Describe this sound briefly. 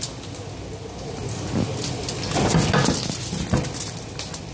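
Hot oil sizzling in a wok on a gas stove, with sharp knocks and clatter of utensils against the pan.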